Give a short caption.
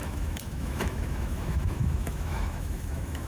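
A bicycle being ridden along a road.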